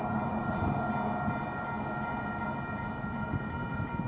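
Long freight train pulling away: a steady low rumble from the locomotive and cars, with several high tones ringing steadily over it.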